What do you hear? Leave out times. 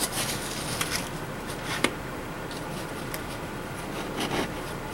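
A cardboard shipping box is handled while its packing tape is cut with a small knife: scattered scrapes, rustles and sharp clicks.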